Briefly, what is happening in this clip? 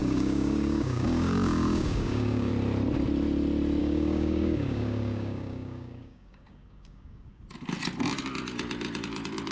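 Yamaha Raptor 700R ATV's single-cylinder four-stroke engine running under throttle, its pitch rising and falling.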